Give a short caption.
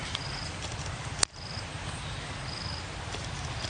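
Outdoor forest ambience.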